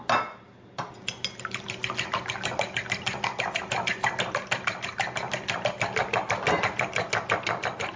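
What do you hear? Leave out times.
Two sharp knocks of an egg being cracked on a ceramic bowl.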